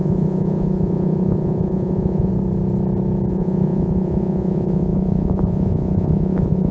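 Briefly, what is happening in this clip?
Cruiser motorcycle's engine running at a steady cruising speed, heard from on the bike.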